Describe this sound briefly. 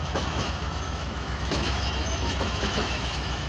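Passenger train coasting in on arrival, heard from a coach window: a steady low rumble with scattered sharp clacks of the wheels over rail joints and yard points.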